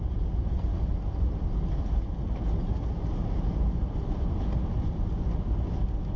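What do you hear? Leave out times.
Loud, steady low rumble inside the cabin of an Airbus A320-family airliner touching down and rolling out on the runway.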